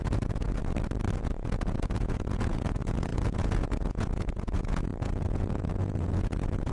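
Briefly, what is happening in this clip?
1981 Porsche 911SC's air-cooled flat-six engine running hard at speed, heard from inside the stripped rally cabin, with road and wind noise. The sound is loud and steady, without sharp knocks.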